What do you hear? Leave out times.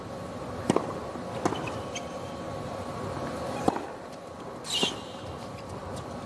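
A tennis rally on a hard court.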